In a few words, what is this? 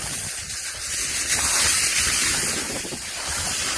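skis on snow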